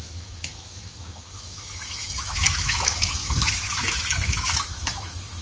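Small dogs eating wet pâté from a stainless steel bowl: wet licking and chewing, busiest from about two to four and a half seconds in.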